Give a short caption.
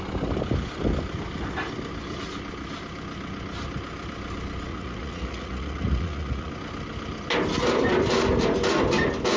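Heavy diesel engine of a farm machine running steadily.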